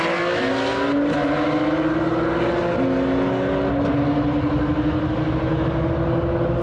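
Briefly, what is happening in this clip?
Two sports cars, one of them a Zagato-bodied Ferrari 599 GTZ Nibbio Spider with its V12, launching from a standing start and accelerating hard.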